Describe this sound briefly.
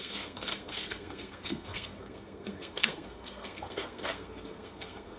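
Two people eating steamed buns.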